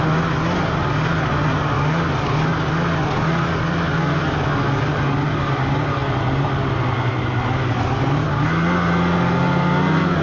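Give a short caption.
Snowmobile engine running steadily under way, heard from the rider's seat.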